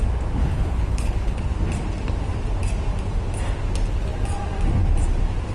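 Metal knitting needles clicking lightly and irregularly against each other as stitches are purled, about one or two faint clicks a second.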